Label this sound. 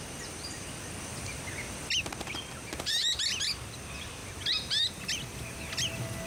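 bird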